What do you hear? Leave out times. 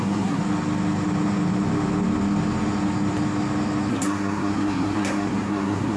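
Steady mechanical hum of a running machine or fan.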